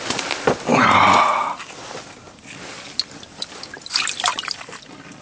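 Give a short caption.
Water dripping and sloshing in an ice-fishing hole as a hand lowers a yellow perch back in to release it.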